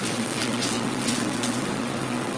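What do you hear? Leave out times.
Inside the passenger car of an 811 series electric train at a stop, the train's equipment hums steadily.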